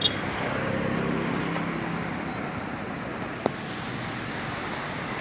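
Steady road traffic noise, with a motor vehicle's engine passing between about a half and two seconds in. There is a short click near the start and a sharp click about three and a half seconds in.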